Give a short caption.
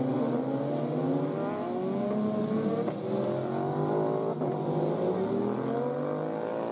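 Several racing superbike engines accelerating hard, their pitch rising again and again as they pull through the gears.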